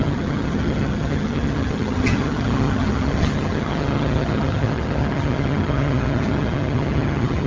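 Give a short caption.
Diesel gensets on a train of refrigerated reefer containers running together in a steady low drone, each container's refrigeration unit working.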